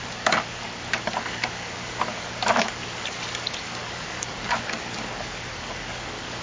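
Cloudy maceration water sloshing, splashing and dripping in a plastic bucket as wolf skulls are lifted out and set back in: a handful of short splashes, the loudest about half a second and nearly three seconds in, over a steady low hum.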